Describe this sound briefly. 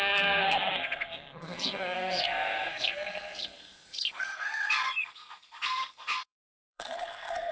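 Farmyard animal calls, bleating and clucking, one after another with short gaps.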